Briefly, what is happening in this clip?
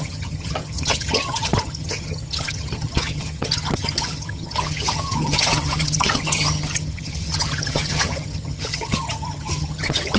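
Large frogs thrashing in shallow muddy pond water: irregular splashes, slaps and drips.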